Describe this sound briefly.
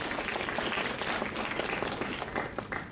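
Audience applauding.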